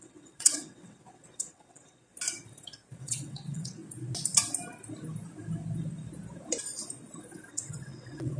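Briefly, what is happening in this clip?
Wire-mesh skimmer clinking and scraping against an aluminium kadhai as fried shakarpara are scooped out of hot ghee, with soft liquid sounds from the oil. A few separate clicks are spread through it.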